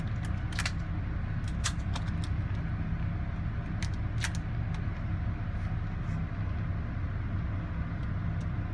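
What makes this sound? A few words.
shotgun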